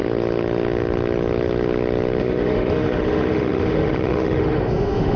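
Yamaha NMAX scooter's single-cylinder engine breathing through an aftermarket AHM 'Super Adem' exhaust, held at steady high revs under hard acceleration as the automatic transmission lets road speed climb. Right at the end the revs dip briefly and pick up again.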